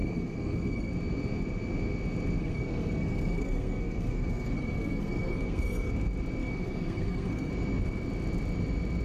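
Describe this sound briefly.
Soloviev D-30 turbofan engines of an Ilyushin Il-76 at takeoff power during the takeoff roll: a loud, steady deep rumble with a high, steady whine on top.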